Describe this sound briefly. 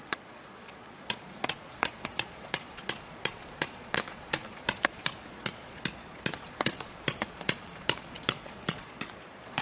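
Tent peg being driven into the ground with a hammer.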